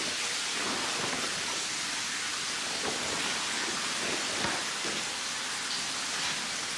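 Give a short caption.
Water running steadily with a constant hiss, as from a tap or spray hose used to wet cloths in a steel sink.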